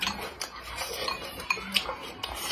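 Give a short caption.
Wooden chopsticks clicking and scraping against a white ceramic bowl of spicy tofu, mixed with close-miked eating sounds.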